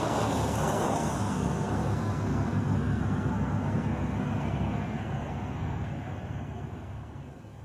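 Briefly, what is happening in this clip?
A diesel regional railcar approaches, passes close by and moves away.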